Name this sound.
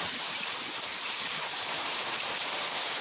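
rain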